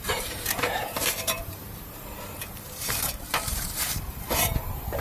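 Shoes knocking on the rungs of an aluminium extension ladder during a climb down: irregular metallic taps and clanks, some with a short ring, about a second apart.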